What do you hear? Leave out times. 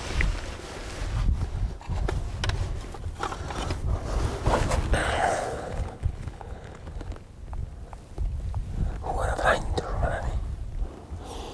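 Low whispering and rustling of clothing and gear as a spotting scope on a tripod is set up, with short clicks of handling and a steady low wind rumble on the microphone.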